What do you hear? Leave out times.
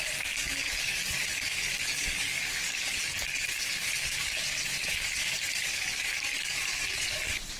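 Masala-coated fish pieces shallow-frying in hot oil in a pan: a steady sizzle full of small crackles and pops.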